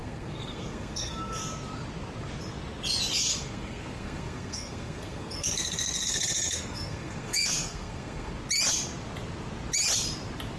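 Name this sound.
lovebird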